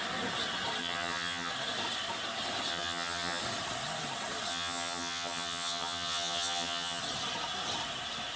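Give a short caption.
LNER A4 Pacific steam locomotive giving off a steady hiss of steam as it draws slowly past, with no distinct exhaust beats.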